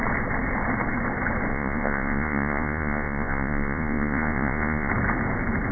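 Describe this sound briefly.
Steady rushing hiss of a thin water jet spraying from a garden hose nozzle.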